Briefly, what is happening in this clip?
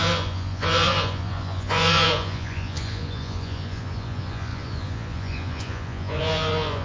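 Domestic geese calling.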